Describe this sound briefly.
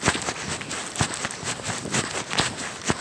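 Footsteps of someone walking on a city pavement, with irregular knocks of a handheld camera, over steady street noise and snatches of voices.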